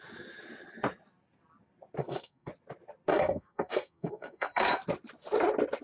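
Cardboard hobby box of hockey trading cards being handled and opened on a wooden table: a faint rustle and one sharp click about a second in, then from about two seconds in a quick run of crackling rustles, scrapes and taps.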